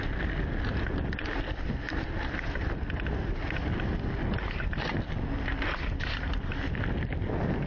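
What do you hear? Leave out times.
Mountain bike riding fast downhill over dirt and gravel: steady wind rush on the camera microphone with tyre rumble and frequent rattles and knocks from the bike over bumps.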